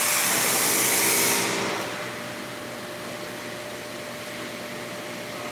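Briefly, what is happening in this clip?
Pressure washer spray hissing.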